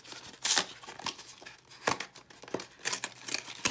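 Cardboard trading-card hanger box being torn open by hand: a loud rip a little under a second in, then several shorter tears and crinkles as the flap is pulled back and the cards are slid out.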